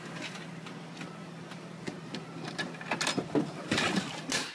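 Plastic clicks and knocks of a cup noodle and the vending machine's plastic parts being handled, a quick run in the second half with two sharper knocks near the end, over a low steady machine hum.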